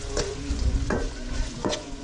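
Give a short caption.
Diced chicken breast and tomato sizzling in a metal pan, with a metal slotted skimmer scraping and clacking against the pan as the food is stirred, many sharp clicks over a steady hiss.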